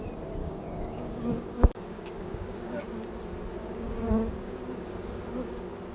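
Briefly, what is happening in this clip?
Honeybee swarm buzzing close to the microphone as the bees crawl and fly into a straw skep: a dense, layered hum with several pitches.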